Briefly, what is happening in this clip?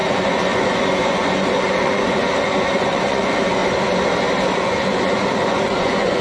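Large crawfish-boil pot at a rolling boil over its burner: a loud, steady roar with a constant hum running through it.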